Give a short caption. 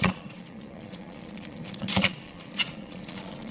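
Thin clear plastic bag crinkling and rustling as it is handled and opened, with a few sharp clicks and crackles, over a steady low hum.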